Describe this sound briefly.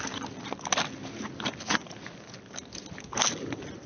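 Footsteps and rustling through dry grass and brush, a run of irregular crunches and crackles.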